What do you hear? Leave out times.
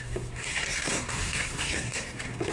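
Cardboard parcel being unpacked by hand.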